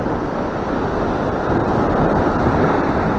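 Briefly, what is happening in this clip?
Sea waves breaking and washing over shoreline rocks, with wind buffeting the microphone.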